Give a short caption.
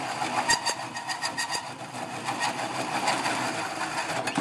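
Cordless drill turning a hole saw through steel plate: a steady grinding run with scattered clicks as the teeth cut the groove.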